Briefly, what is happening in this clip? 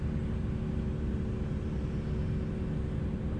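Volvo EC380E crawler excavator's diesel engine and hydraulics running steadily under load, heard from inside the cab, the pitch shifting slightly as the boom and bucket work.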